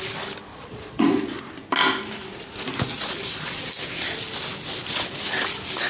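Scratchy rubbing and scraping on a sheet of drawing paper under a hand, with a sharp knock about two seconds in.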